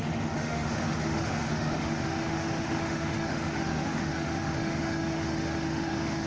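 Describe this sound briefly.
Kubota DC35 rice combine harvester's diesel engine and machinery running steadily as it drives through the rice crop, cutting.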